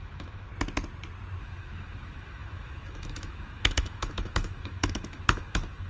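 Irregular light clicks and taps from hands working on a camera setup: a few about a second in, then a quicker, louder run in the second half.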